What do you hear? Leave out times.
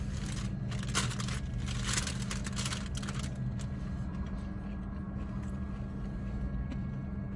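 Crunching and chewing of a hard-shell taco, with a paper wrapper crinkling and rustling now and then, in short scattered bursts over a steady low hum in a car's cabin.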